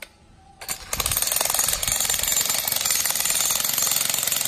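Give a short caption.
Jackhammer breaking up rocky ground.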